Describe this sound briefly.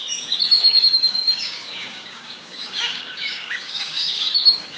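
Small aviary finches, zebra finches among them, calling continually in short chirps mixed with a few longer nasal, buzzy notes, with occasional wing flutters as birds land and leave.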